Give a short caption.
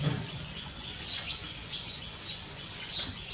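Outdoor ambience: a steady high insect drone with scattered bird chirps.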